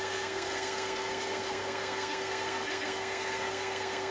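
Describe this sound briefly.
Electric water pump running with a steady hum while water flows from a hose and splashes onto the ground.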